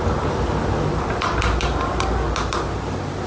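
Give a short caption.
Small plastic toy pieces being handled and set down on a cloth.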